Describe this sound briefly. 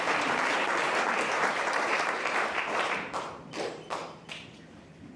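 Audience applauding, dense and steady.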